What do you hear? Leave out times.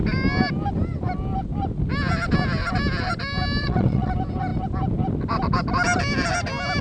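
A flock of Canada geese honking overhead, many calls overlapping almost without pause.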